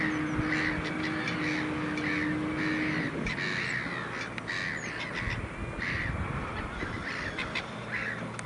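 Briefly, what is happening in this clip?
A flock of birds calling over and over with harsh, crow-like caws, above the faint steady running of a New Holland T7.245 tractor's engine as it works a Lemken reversible plough.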